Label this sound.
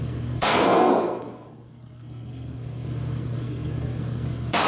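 pistol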